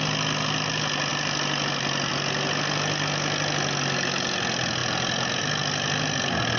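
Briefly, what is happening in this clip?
Farmall M pulling tractor's engine running hard under load, dragging a weight sled. The pitch holds steady for most of the run.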